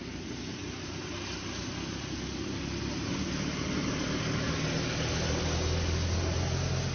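A motor vehicle's engine hum that grows louder over a few seconds and then falls away near the end, over a steady background hiss.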